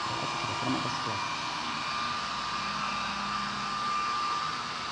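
Handheld electric hair dryer running steadily, blowing air, with a thin steady whine over the rush of air.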